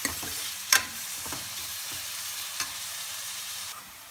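Chopped onions sizzling in hot desi ghee in a kadhai, stirred with a metal spoon that clicks and scrapes against the pan. There is one sharper knock about a second in, and the sizzle drops quieter near the end.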